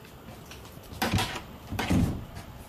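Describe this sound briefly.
A door in a travel trailer's bathroom being shut.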